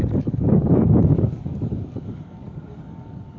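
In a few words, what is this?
wind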